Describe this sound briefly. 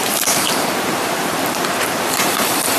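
A person eating crisp fried chicken chop and fries.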